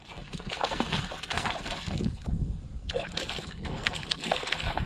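A hooked tailor thrashing at the surface as it is brought to a landing net beside a kayak, with irregular splashing and sloshing water throughout.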